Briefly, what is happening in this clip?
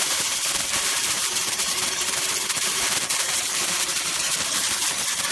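Metabo KFM 16-15 F bevelling tool milling a bevel along a steel plate edge: a steady, loud, high-pitched cutting noise of the milling head biting the metal, over a faint whine from the electric motor.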